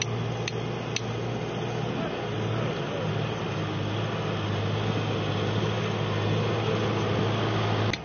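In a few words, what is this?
backhoe loader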